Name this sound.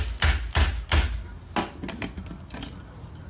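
screen impact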